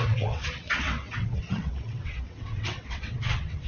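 A pit bull walking over to its handler and sitting down: a few faint, soft clicks and shuffles of its paws on the floor, over a low steady hum.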